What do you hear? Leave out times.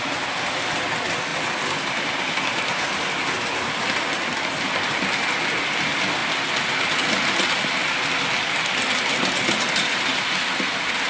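HO-scale model freight train, a C58 steam locomotive model hauling a string of wagons, running along the track with a steady rolling noise of wheels on rails. It grows louder as the wagons pass close.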